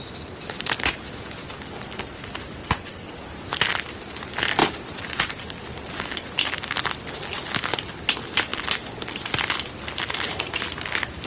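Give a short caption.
Hands crushing chunks of reformed gym chalk, a mix of calcium and magnesium chalk with cornstarch, in a bowl: a dense run of irregular crunches and crackles as the lumps crumble into powder.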